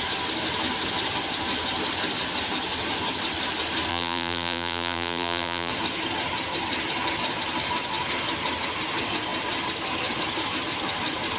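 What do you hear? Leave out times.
Computerised circular sock knitting machines running steadily: a dense, fast, even mechanical clatter with a faint steady whine.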